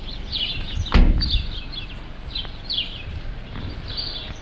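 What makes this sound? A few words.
car tailgate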